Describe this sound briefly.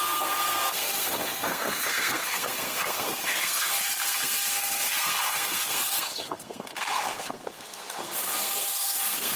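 Ryobi 1600 PSI electric pressure washer running, a steady motor whine under the hiss of the water jet spraying down a car's body.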